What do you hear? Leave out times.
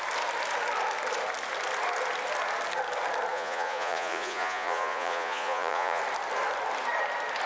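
Dogs barking again and again over steady crowd chatter in a large hall.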